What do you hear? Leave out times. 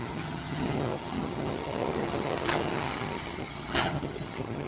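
Dump truck's diesel engine running as its raised bed tips out a load of soil, with a few sharp knocks along the way.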